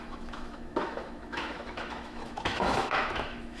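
Cardboard product box and tissue-paper wrapping rustling and scraping as a plastic tube of face cream is slid out, in several short bursts.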